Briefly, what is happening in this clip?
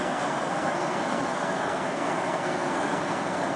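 Steady rushing cabin noise of a Boeing 737-800 in flight, heard inside the cabin: the hum of its CFM56 turbofan engines mixed with airflow over the fuselage.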